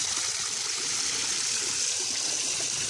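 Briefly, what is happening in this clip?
Steady gush of water pouring from a fish-stocking tank's outlet and splashing into the lake as catfish are released.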